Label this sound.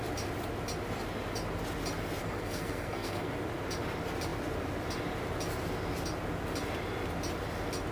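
ticking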